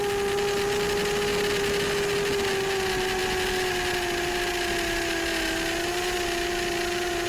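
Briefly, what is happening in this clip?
FPV multirotor racing drone's electric motors and propellers whining steadily in flight.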